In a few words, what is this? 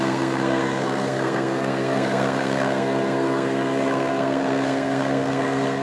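forage chopper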